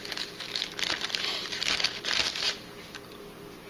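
Plastic freezer bag crinkling as it is handled, a dense crackle that dies down about three seconds in.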